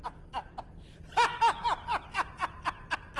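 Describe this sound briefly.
A man laughing in long runs of quick, even "ha-ha" pulses.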